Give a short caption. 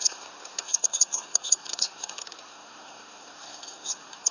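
Great tits pecking at peanuts through a mesh net feeder.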